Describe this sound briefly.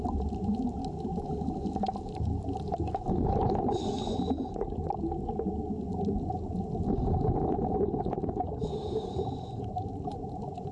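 Scuba diver breathing through a regulator, heard underwater.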